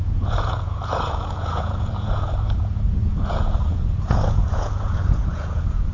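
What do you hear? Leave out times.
Small electric RC truck driving over dirt, gravel and grass, its running noise coming and going, over a steady low hum.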